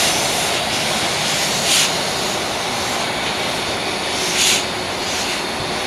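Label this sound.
steam locomotive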